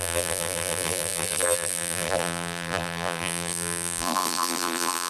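Small kitchen knife sawing through a lemon onto a plastic cutting board: a quick run of rasping strokes, about six a second, then a few sharper cuts around one and a half seconds in.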